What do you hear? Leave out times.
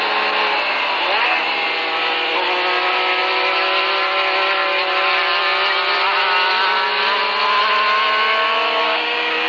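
A Grand Prix single-seater's engine heard from the onboard camera, running hard.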